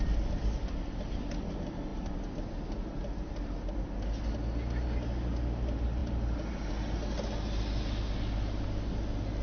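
A car driving along a city street, heard from inside the cabin through the dashcam's microphone: a steady low rumble of engine and tyre noise.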